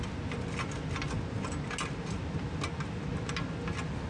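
Irregular sharp metallic clicks and taps of a hand wrench being fitted and shifted around a hydraulic filter under a Kubota BX25 compact tractor, over a steady low background rumble.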